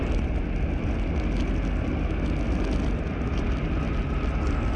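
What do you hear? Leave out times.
Electric mountainboard's twin 6374 brushless motors and gear drive whining.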